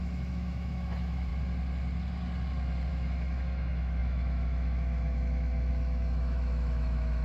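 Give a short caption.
Log truck's diesel engine running steadily to drive its hydraulic log crane, with a whine that slides slowly in pitch as the crane works.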